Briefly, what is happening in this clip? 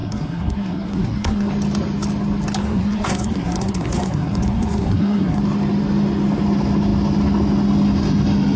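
Outboard motor running steadily at trolling speed.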